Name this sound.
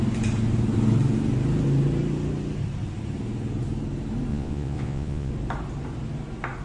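rumble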